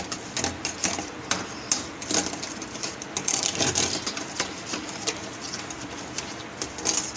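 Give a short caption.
Metal spoon briskly stirring a thick yogurt and spice marinade in a stainless steel bowl, clicking and scraping against the bowl in quick irregular strokes.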